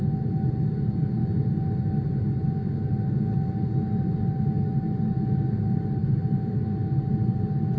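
Boeing 777 jet engines heard from inside the cabin: a loud, steady low rumble with a constant whine above it.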